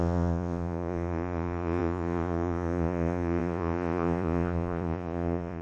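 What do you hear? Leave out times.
Wind rushing over a bicycle-mounted camera's microphone while riding.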